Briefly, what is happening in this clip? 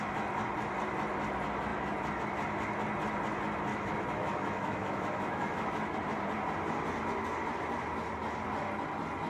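Several motorcycle engines idling together, a steady, loud mechanical drone.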